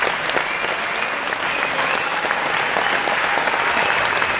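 Audience applauding in a hall, with steady dense clapping.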